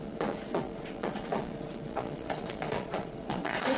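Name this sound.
spoon stirring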